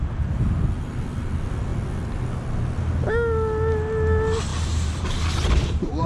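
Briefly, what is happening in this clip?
Wind buffeting the microphone, a loud low rumble throughout.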